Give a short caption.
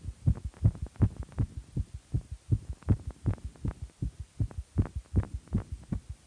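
A fast human heartbeat: a steady, regular run of quick low thumps.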